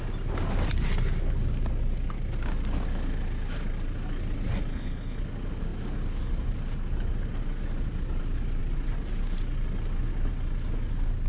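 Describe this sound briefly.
Toyota Hilux engine running low and steady in low range as the 4WD crawls over a rocky track, with a few sharp knocks along the way.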